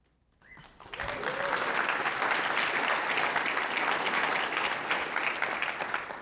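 Audience applauding, starting about a second in after a moment of silence and easing off slightly near the end.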